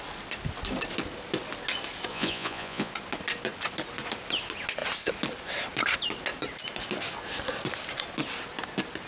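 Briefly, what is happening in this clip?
A man beatboxing close to the microphone: a fast run of mouth-made clicks and pops, with now and then a short hissing cymbal-like sound.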